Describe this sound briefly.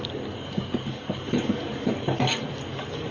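Thick tamarind gravy of bitter gourd coming to the boil in a stainless steel pot, bubbling with scattered pops as bubbles burst at the surface, over a steady low hiss.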